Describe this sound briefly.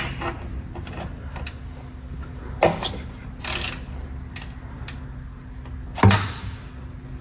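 Wrench working the drain plug on the Fiat 850's finned oil pan: scattered metal clicks and knocks.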